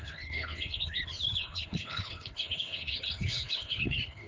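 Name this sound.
birds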